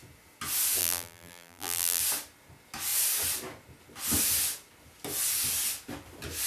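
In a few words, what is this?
wax brush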